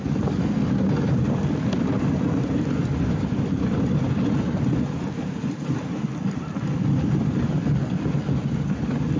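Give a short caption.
Dog sled gliding over packed snow: a loud, steady rumble and scrape of the runners, with wind buffeting the microphone.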